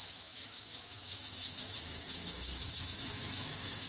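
Stovetop pressure cooker blowing steam through its whistle weight: a steady high hiss with a fast flutter, over a low rumble. The cooker is at full pressure, which the cook takes to mean the lentils inside are about half cooked.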